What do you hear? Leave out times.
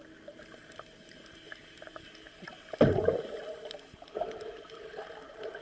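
Underwater sound heard through a waterproof camera housing while snorkeling: muffled gurgling and sloshing of water.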